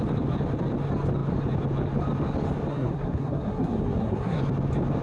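Transit bus idling while stopped, heard from inside the cabin: a steady low engine hum with a constant drone over rumbling noise.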